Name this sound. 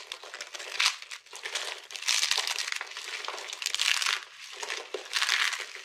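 soap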